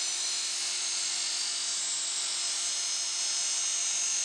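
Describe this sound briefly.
Work Sharp Ken Onion electric belt sharpener running, its coarsest abrasive belt grinding the steel edge of a machete: a steady motor hum under a hissing grind, raising a burr along the edge.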